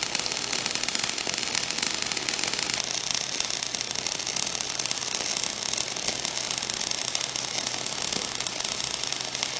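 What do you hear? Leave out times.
A steady low hum.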